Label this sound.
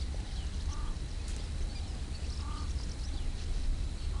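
outdoor ambience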